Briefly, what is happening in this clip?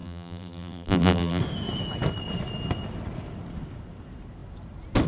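Aerial firework shells bursting with sharp bangs.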